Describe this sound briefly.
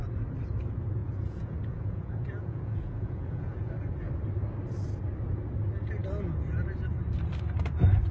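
A car being driven, with a steady low rumble of engine and road noise throughout.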